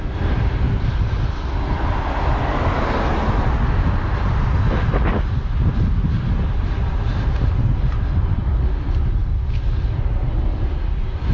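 A car passing on the road, its tyre and engine noise swelling and then fading between about a half and four and a half seconds in, over a steady rumble of wind on the microphone.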